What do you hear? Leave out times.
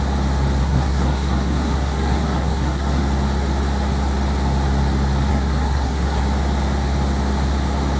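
Light aircraft's piston engine and propeller running steadily in cruise, a constant low drone heard from inside the cabin.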